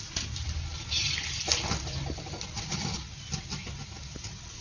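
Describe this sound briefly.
Hot oil sizzling steadily in a brass kadhai as fried wheat-flour mini samosas are scooped out with a wire skimmer. Scattered metal clinks come from the skimmer striking the kadhai and a steel plate as the samosas are tipped out.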